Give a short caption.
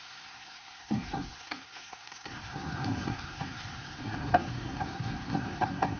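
Pieces of pork sizzling in a nonstick frying pan, stirred with a wooden spatula that knocks and scrapes against the pan.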